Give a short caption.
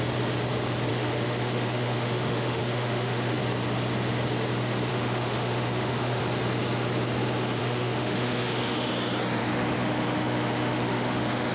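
Cabin noise of a Cessna 210 in flight: its six-cylinder piston engine and propeller running steadily, a constant low hum with a loud rush of air over it.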